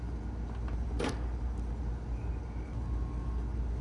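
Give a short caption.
Sharp, irregular clicks and snaps of crimped spade connectors being pulled off and pushed onto a single-pole AC contactor's terminals with pliers, over a steady low rumble.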